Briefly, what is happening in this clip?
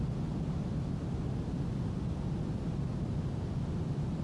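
Steady pink noise: a continuous, even hiss weighted toward the low end, with no change in level or character.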